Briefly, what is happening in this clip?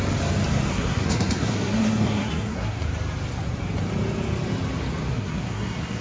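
Road traffic.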